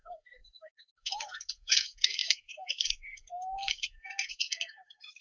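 Irregular run of light, quick clicks and taps in close clusters, starting a little over a second in.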